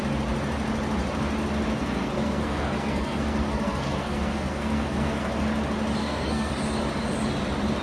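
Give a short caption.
Steady low hum and rumble of an underground metro station platform, with a constant droning tone and deep rumble throughout.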